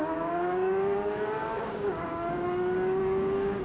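Honda Hornet 600's inline-four engine revving up hard under acceleration, with one upshift about two seconds in that drops the pitch before it climbs again.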